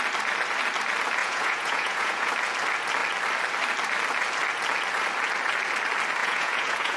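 Audience applauding steadily, a dense even clatter of many hands clapping.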